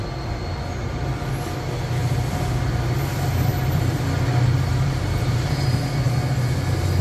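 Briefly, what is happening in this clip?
A Metro-North F40PH diesel locomotive passes with its engine running.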